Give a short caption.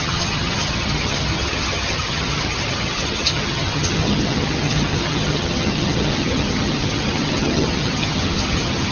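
Thunderstorm: heavy rain pouring steadily.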